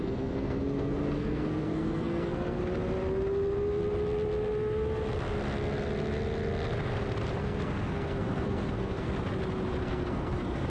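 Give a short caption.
Vehicle engine under way on a track lap.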